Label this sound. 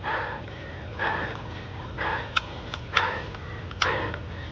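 breathing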